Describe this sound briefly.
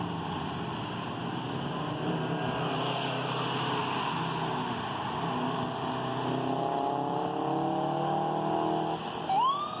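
Fire engine responding with warning devices over passing traffic. Low air horn blasts come first.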